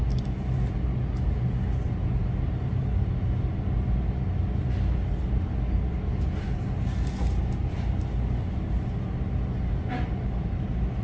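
Steady low motor rumble, with a few faint light ticks.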